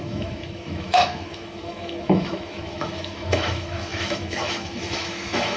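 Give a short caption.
Raw rice frying in ghee in a nonstick pan, stirred and scraped with a wooden spoon.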